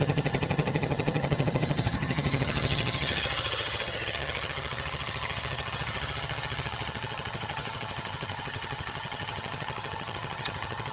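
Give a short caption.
Zongshen 250 motorcycle engine idling with an even, pulsing rhythm.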